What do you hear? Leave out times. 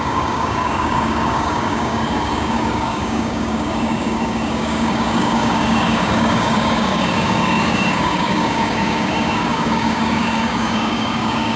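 Steady running of the Case Quadtrac 620 tractor and the Väderstad Rapid drill's hydraulic seed fan.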